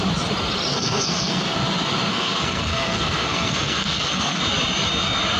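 Boeing 737-800's CFM56-7B turbofan engines at taxi power: a steady jet rumble, growing slightly louder as the airliner turns toward the listener, with a high engine whine coming up near the end.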